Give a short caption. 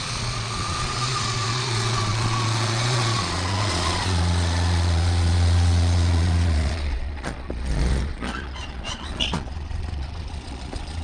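Pinzgauer off-road truck's engine working hard up a steep hill, with a high whine that falls in pitch as the engine note drops, loudest as the truck draws near.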